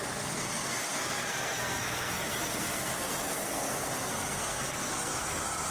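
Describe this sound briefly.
Convoy of heavy trucks driving past one after another, with diesel engines running and tyres on the road.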